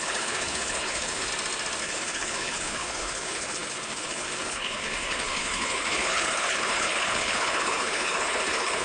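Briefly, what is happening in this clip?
SunJoe battery-powered reel mower running, its electric motor spinning the cutting reel with a steady whine as it cuts overly tall Bermuda grass. The pitch of the whine shifts a few times.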